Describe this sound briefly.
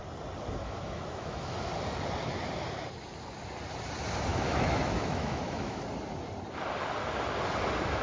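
Small waves breaking and washing up a pebble beach, the surf swelling and ebbing.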